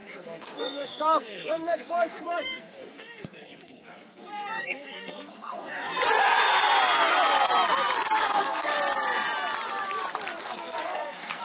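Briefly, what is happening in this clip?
Players and touchline spectators shouting across an open football pitch, in scattered calls.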